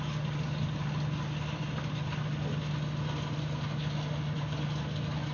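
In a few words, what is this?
engine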